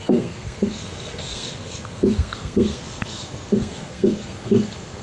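Marker pen writing on a whiteboard: about seven short, separate strokes at an uneven pace as letters are written.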